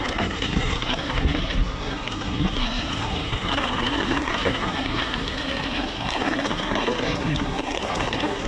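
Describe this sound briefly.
Specialized Rockhopper hardtail mountain bike ridden over a dirt trail: a steady rush of tyre noise on dirt and gravel with scattered clicks and rattles from the bike, and a faint steady hum underneath.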